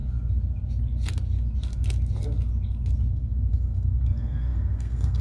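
Light scratches and ticks of a water brush pen on watercolor paper, in two short clusters, one about a second in and one near the end, over a steady low hum.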